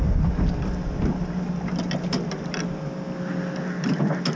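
Boat engine idling with a steady low hum, with scattered light clicks and taps from a conventional fishing reel being handled.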